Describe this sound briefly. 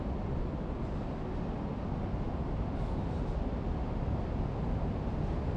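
Steady low rumbling roar of wind buffeting the microphone, mixed with city traffic noise, unchanging throughout.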